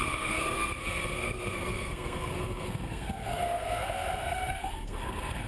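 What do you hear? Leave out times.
BMW E36 M3's straight-six engine revving up and falling back again and again through a drift, heard from inside the cabin, with the tyres skidding.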